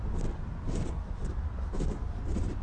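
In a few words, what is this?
footsteps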